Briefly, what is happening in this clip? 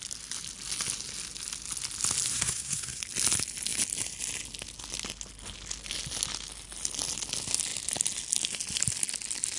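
Long fingernails scratching and rubbing a rolled-up sheet of bubble wrap, a steady, dense crinkling and crackling with many small clicks.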